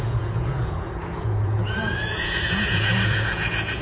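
A horse neighing: one long call that starts with a rise about halfway through and is held to the end.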